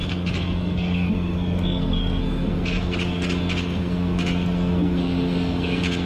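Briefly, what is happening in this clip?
An engine running with a steady hum that grows gradually louder, with birds chirping over it.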